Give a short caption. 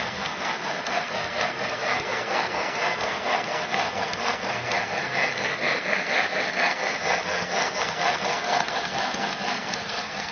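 Model steam locomotive and its freight cars running along the layout track, a quick, even rhythmic chugging clatter.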